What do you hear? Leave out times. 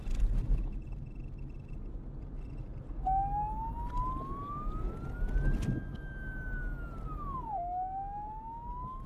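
Police siren played in reverse.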